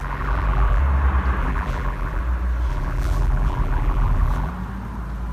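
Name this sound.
paintbrush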